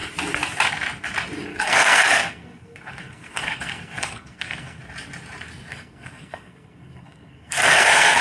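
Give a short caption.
A hard plastic toy scooter and doll being handled and knocked about on a tile floor: a run of clicks and rattles.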